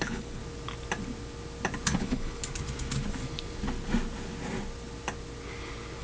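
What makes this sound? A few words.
computer keyboard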